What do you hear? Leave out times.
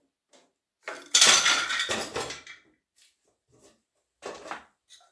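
Thin wooden panels knocking and clattering as a stack of them is handled and spread out on a bandsaw's metal table.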